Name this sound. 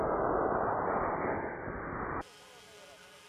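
drone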